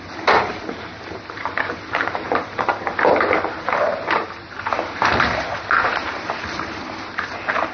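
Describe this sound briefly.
Plastic bath toys knocking together and bath water sloshing as a child plays in a bubble bath: a string of irregular knocks and small splashes.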